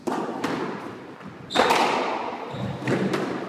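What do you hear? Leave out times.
Squash rally: rackets striking the ball and the ball hitting the court walls, a quick run of sharp hits, each with a short echo.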